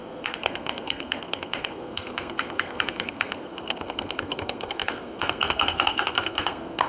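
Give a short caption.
Fast typing on a mechanical keyboard in a sound test.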